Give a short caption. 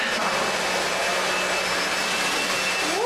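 A hair dryer running, a steady blowing hiss.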